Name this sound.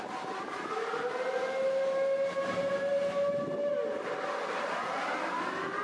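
siren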